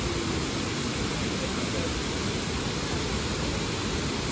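Shifen Falls, a wide curtain waterfall, pouring over its rock ledge: a loud, steady, even rush of falling water.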